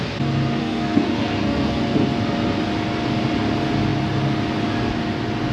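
Steady mechanical hum of workshop machinery. A second, steadier motor hum joins about half a second in, with a couple of light knocks after it.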